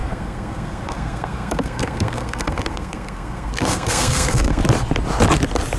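Handling noise from a hand-held phone camera being moved about: scattered clicks and knocks, and a burst of rubbing about three and a half seconds in, over a low steady rumble.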